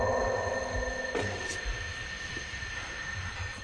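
A quiet, tense soundtrack drone of steady high held tones over a low rumble. The echo of a shouted line fades at the start, and a voice softly says "please" near the end.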